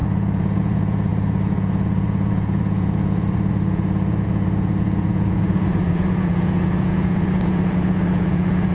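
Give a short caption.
De Havilland Canada DHC-2 Beaver's Pratt & Whitney R-985 nine-cylinder radial engine and propeller droning steadily in cruise flight, heard from inside the cockpit.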